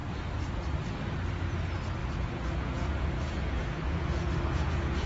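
Damp sponge rubbing and scraping over the surface of a turning clay jug as it is smoothed, over a steady low rumble.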